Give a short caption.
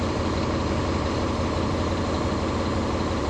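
Caterpillar C13 inline-six diesel engine of a 2009 NABI 40-SFW transit bus running at a steady pitch, heard from the rear seats close to the engine.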